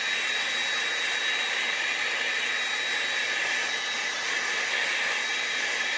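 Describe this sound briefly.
Handheld hair dryer running steadily, blowing air over a freshly airbrushed lure to dry the wet base coat of paint, with a thin high whine over the rush of air.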